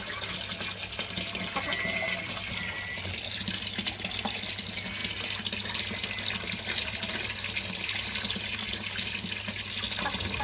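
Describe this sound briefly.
Water pouring from a pipe into a tank, a steady splashing that goes on unchanged.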